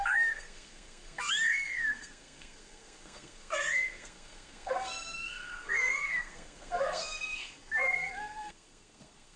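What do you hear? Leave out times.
Newborn Scottish Fold–British Shorthair kitten mewing over and over, calling to its mother cat.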